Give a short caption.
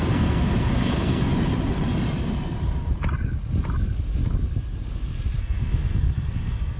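Union Pacific freight cars passing close at speed: loud, steady rolling and rattling of steel wheels on the rails with a thin steady whine.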